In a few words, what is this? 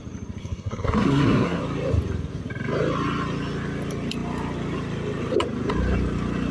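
scooter engine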